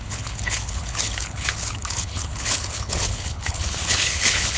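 A dog licking chunky peanut butter off a plastic-wrapped board: quick wet licks and smacks with the plastic crinkling under her tongue, getting busier near the end.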